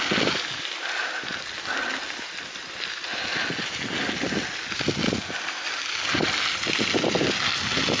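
Bicycle riding along a forest path: a steady rolling and wind noise with irregular soft bumps.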